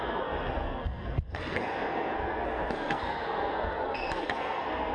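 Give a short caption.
Squash rally.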